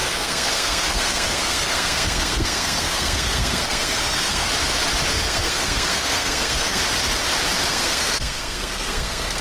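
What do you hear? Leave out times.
Tropical-storm wind and rain with breaking surf: a steady rush of noise, with wind buffeting the microphone, that shifts abruptly several times as the scene changes.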